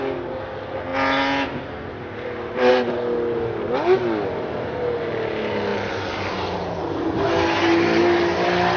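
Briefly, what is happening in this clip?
Jaguar XJS Group A touring car's V12 engine at race pace.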